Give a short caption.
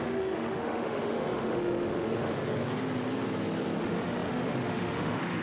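Several Super Street dirt-track race cars' V8 crate engines running together, a continuous, even drone without a break.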